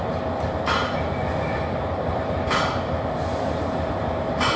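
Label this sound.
machinery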